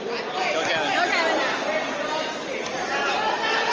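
Crowd chatter: many people talking at once in a large, echoing gym hall.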